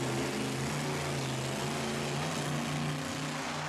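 Maximum Destruction monster truck's engine running loud under throttle, its pitch stepping up and down as the driver works the pedal on the run-up to a ramp jump.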